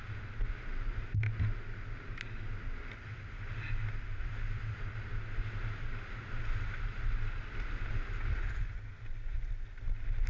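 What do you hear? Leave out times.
Off-road motorcycle ridden fast along a bumpy forest trail: the engine runs and rises and falls with the throttle under heavy wind buffeting on the camera's microphone, with a few sharp knocks from the rough track.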